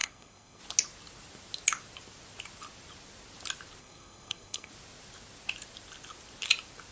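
Wet mouth sounds close to a microphone: quiet, sharp, wet clicks and smacks at an irregular pace of roughly one or two a second, with near silence between them.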